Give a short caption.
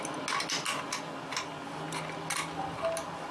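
Small metal parts clicking and clinking as a metal drill stand's feed handle is fitted and fastened by hand, with bolts and washers knocking together.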